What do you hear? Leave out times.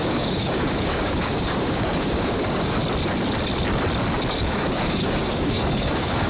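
Small gas engine of a motorized bicycle running steadily while riding, mixed with heavy wind rush on the microphone.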